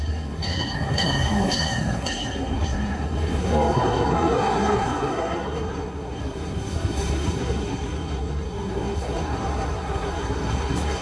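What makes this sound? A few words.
freight train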